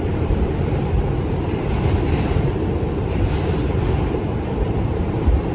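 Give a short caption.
New York City subway car on the A line running along the track, heard from inside the car: a steady, loud rumble.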